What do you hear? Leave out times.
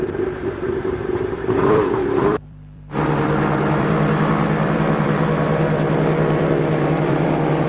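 Engine of a float-equipped microlight trike running steadily at high power as it skims the water and climbs away.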